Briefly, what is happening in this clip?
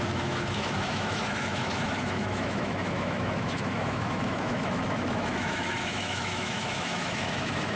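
PTO-driven MeriCrusher MJH-1.2 STG stump crusher on a 150 hp farm tractor, its rotor grinding stumps and topsoil, over the tractor's engine working steadily under the load. A few sharp ticks rise above the steady grinding.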